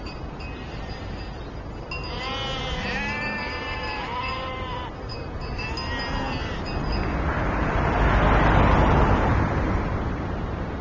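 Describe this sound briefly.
Sheep bleating.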